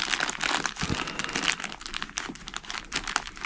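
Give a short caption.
Clear plastic accessory bag crinkling and crackling as it is handled, in an irregular run of small crackles.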